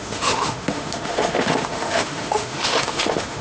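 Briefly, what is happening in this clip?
Cardboard shipping box and packing being handled.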